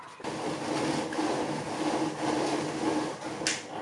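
A small electric motor whirring with a steady hum, starting about half a second in, with a short hiss near the end.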